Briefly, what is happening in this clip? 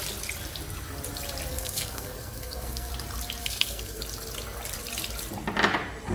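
Water from a handheld washbasin sprayer splashing onto a shaved scalp and running into the sink.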